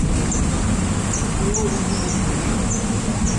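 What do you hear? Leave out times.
A steady, high-pitched insect drone.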